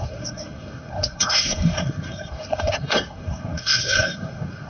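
Flat metal spatula scraping across a metal tava under a sorghum bhakri: two short scrapes, with a sharp metallic clink between them about three seconds in.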